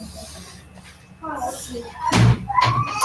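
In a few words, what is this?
thump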